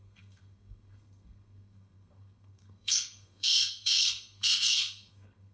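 Sindhi black francolin (kala teetar) calling: four loud, harsh notes over about two seconds, starting about three seconds in.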